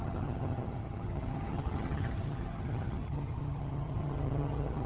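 Honda Dio scooter's single-cylinder engine running while riding, with wind rushing over the microphone; the engine note steps up about three seconds in.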